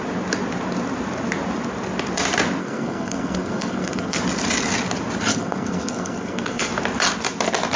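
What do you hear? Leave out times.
Cardboard and plastic memory-module packaging being torn open and handled by hand.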